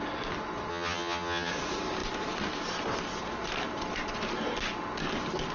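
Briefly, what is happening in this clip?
Fingertips dabbing and patting wet paint onto a painting board, a string of irregular soft taps and sticky clicks, a few of them louder, over a faint steady hum.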